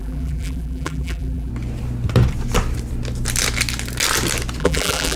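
Trading card pack wrapper being torn open and crinkled by hand. Quiet for the first couple of seconds apart from a soft knock, then loud crackling tears in the last two seconds.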